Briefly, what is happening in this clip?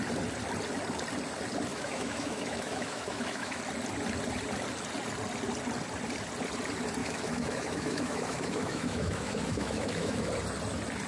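Steady rushing and trickling of flowing water.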